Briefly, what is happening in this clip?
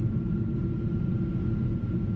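Cabin noise inside a Boeing 777-200ER airliner in its climb: the steady, loud rumble of the jet engines and rushing air, with a thin steady high tone running above it.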